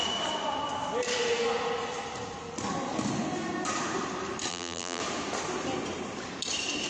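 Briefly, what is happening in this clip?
Badminton doubles rally in an echoing sports hall: sharp racket strikes on the shuttlecock and shoes squeaking on the court mat.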